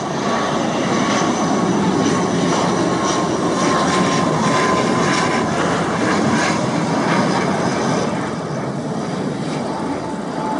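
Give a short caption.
AirAstra ATR 72-600's two turboprop engines and propellers droning as the airliner passes low on landing approach.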